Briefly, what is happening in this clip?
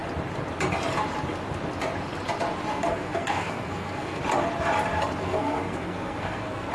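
Metal tongs clicking and tapping against a steel kadhai as jalebis are lifted out of the hot oil: a scattering of light, irregular clicks over a faint steady frying hiss.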